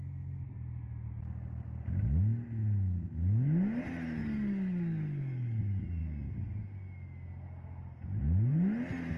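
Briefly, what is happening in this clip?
Turbocharged 2JZ-GE straight-six in a Lexus IS300 (NA-T conversion with a Pulsar GTX3584RS turbo) free-revving while parked. There are about nine quick blips, each shooting up and falling back toward idle, and a thin high whistle falls away slowly after several of them.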